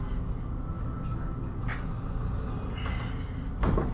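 Handling noise from a video camera being picked up and moved: a steady low rumble, a sharp click about two seconds in and a louder knock near the end.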